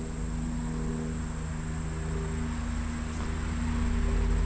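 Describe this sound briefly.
Steady high-pitched chorus of summer insects buzzing.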